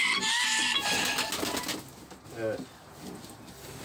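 A rooster crowing, its long call ending in a falling note about half a second in. A quick run of sharp clicks follows about a second in, then it goes quieter.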